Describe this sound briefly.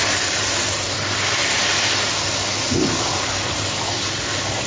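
Grated carrots frying in desi ghee in a non-stick wok, a steady sizzling hiss as they are stirred with a spatula: the roasting stage, with the carrots' own water cooked off.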